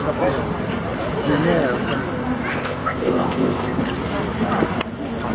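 Indistinct talk of people close by, over the low running of a Jelcz 'ogórek' bus's diesel engine as the bus moves away.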